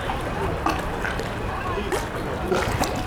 Novigrad, Croatia - three round and two square holes
sounds of sea and night walkers